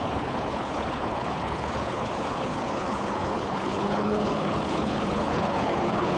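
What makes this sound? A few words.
wind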